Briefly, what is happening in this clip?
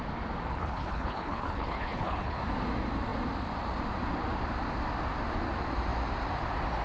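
Jet airliner engines at take-off thrust as the aircraft climbs away.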